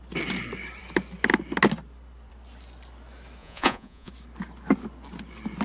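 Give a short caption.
Plastic engine-bay trim being handled and pried loose: scattered clicks, knocks and short scrapes as the cowl molding and cabin-filter housing cover come off.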